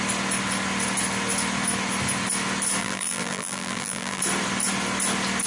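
Light, quick clicks and ticks of hands working in steel kitchenware while rolled dough is filled with roasted chana stuffing, over a steady background hum. The ticks come about two or three a second, a few of them louder from about halfway through.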